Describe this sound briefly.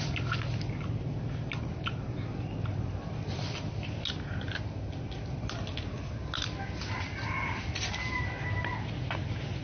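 A person chewing and biting into grilled satay chicken feet, with irregular sharp crunches and clicks as the bones and skin are gnawed. A low steady hum runs underneath.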